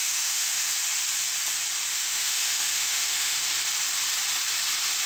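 Egg fried rice sizzling in a hot frying pan as soy sauce cooks off on it: a steady, even hiss of frying and steam.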